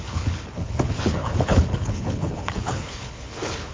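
A large cardboard box being opened and handled: cardboard rustling and scraping, with scattered knocks.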